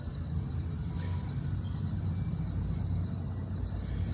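A steady low rumble, with crickets chirping faintly and steadily behind it.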